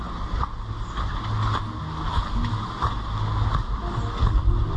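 Footsteps on a dirt forest path, about one and a half steps a second, over a low rumble of wind on the microphone.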